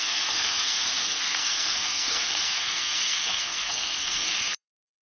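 Tomatoes and spice powders frying in hot oil in a non-stick pan, a steady sizzle. It breaks off abruptly for about half a second near the end, then carries on.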